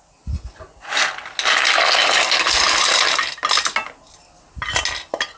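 Crisp fried raw banana pieces tipped from a steel bowl with a spoon, clattering and sliding into a pan of bubbling jaggery syrup for about two and a half seconds, with separate knocks and taps of metal on metal before and after.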